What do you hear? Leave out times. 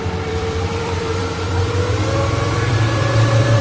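Twin Suzuki 150 outboard motors driving a speedboat.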